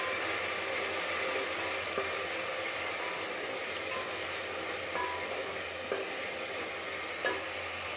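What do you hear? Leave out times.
Onion-tomato masala with freshly added ground spices sizzling as it fries in a metal pot, stirred with a spatula. About six light knocks and scrapes of the spatula against the pot ring out briefly through the frying.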